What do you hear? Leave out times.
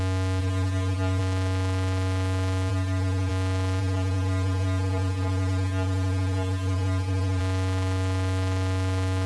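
Steady electrical hum: one strong low tone with a series of fainter higher tones above it and a light hiss, never changing.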